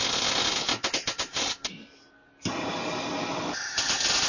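Arc of a 110 V hobby MIG welder crackling and spattering in runs, with a short break about two seconds in before it starts again. The welder is running low on shielding gas, which the welder suspects is why the welds are coming out so poorly.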